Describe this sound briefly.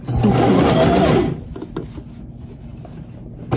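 Electric sewing machine sewing a top stitch in a stop-start way.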